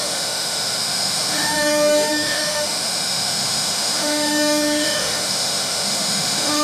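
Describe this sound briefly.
CNC router spindle running steadily with a high whine as its bit carves a relief pattern into a wooden panel.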